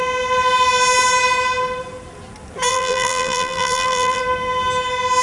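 Bugles sounding a ceremonial salute call: one long held note, a short break about two seconds in, then a second long note at the same pitch.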